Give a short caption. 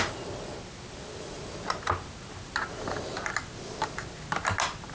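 Irregular light clicks and taps of small plastic and metal parts being handled and fitted into the nose and contact-tip assembly of a Ryobi P320 18-gauge brad nailer, with a few sharper, louder clicks among them.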